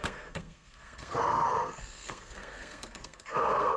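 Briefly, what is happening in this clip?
Mountain bike rolling over a leaf-covered forest trail, with frequent small knocks and rattles from the bike over bumps.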